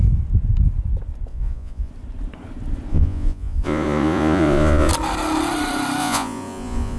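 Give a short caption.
Street sound on a wearable camera: wind gusting on the microphone.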